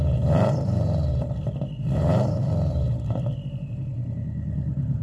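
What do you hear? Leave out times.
2003 Subaru WRX's turbocharged flat-four idling through a large 4-inch Invidia N1 axle-back exhaust.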